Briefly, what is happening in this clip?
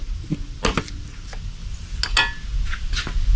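A few light, separate clicks and knocks from handling in a workshop.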